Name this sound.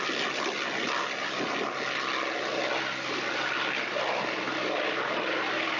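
aircraft engine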